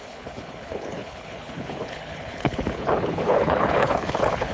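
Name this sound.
wind noise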